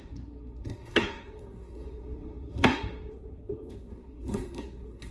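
Kitchen knife chopping through celery stalks onto a wooden cutting board: three sharp chops about a second and a half apart, with a few lighter taps between.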